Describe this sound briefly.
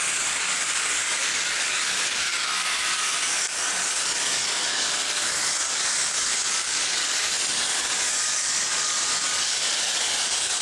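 Steady hissing mechanical din of a race-car garage area, with portable generators and compressed-air equipment running and no single sound standing out.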